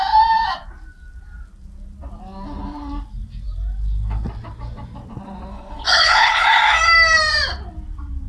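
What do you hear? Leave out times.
Roosters crowing.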